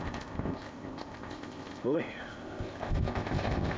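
Alloy Santa Cruz Bronson V3 mountain bike rolling down a loose gravel road, its tyres crunching with scattered small ticks of stones, growing louder toward the end. The rider lets out an "ooh" about one and a half seconds in.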